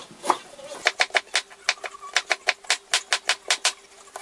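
Chef's knife chopping onion on a plastic cutting board: a quick run of light, sharp knocks, several a second, thickest from about one to four seconds in.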